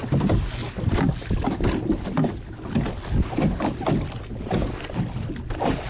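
Water slapping and splashing in irregular strokes against the hull of a moving kayak, with wind buffeting the microphone.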